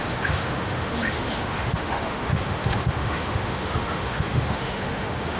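Outdoor birdsong over a steady hiss: a honking call at the very start, then scattered short high chirps. A few soft low thumps fall in the middle.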